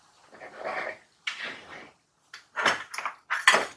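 Hand-twisted spice grinder crunching in short, irregular bursts, coming quicker and sharper in the second half.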